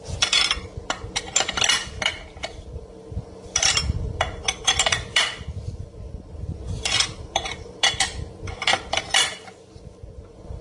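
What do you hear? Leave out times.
Sharp metallic clicks and clinks in irregular clusters: a steel factory tool rattling and tapping against the finned cylinder and head bolts of a STIHL FS280 two-stroke engine as the cylinder head bolts are snugged down.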